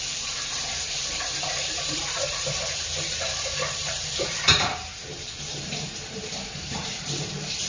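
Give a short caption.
Kitchen tap running steadily into a steel sink while pots and dishes are washed.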